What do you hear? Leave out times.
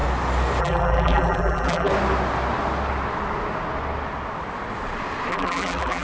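Heavy diesel lorry driving past close by with its engine running low, together with tyre and traffic noise.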